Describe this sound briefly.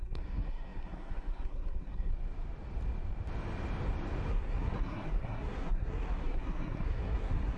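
Wind buffeting the microphone in gusts over a steady distant rumble of airport noise.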